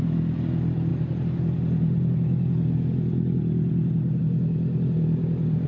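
A vehicle engine idling steadily with a low, even drone.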